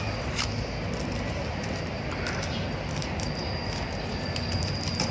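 Small ticks and crackles of tape being peeled off a small plastic seed vial by hand, over a steady low hum. A thin, steady high tone comes in about three and a half seconds in and holds.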